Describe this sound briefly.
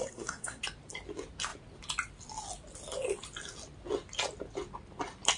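Close-up chewing and biting on a chicken wing.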